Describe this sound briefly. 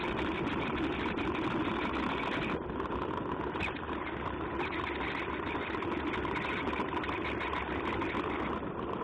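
Small electric drive motor and gears of a little floor-scurrying vehicle, running steadily and loud, as picked up by its own onboard microphone.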